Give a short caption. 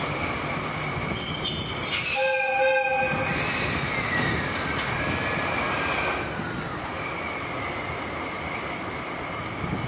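Freight railway yard noise.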